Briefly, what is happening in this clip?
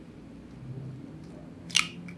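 Stainless-steel sieve sifting flour and cocoa into a glass bowl.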